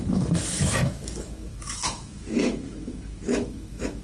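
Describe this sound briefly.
A piece of freeze-dried peach being bitten and chewed with crisp crunches.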